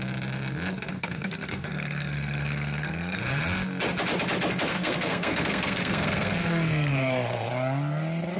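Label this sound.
rally car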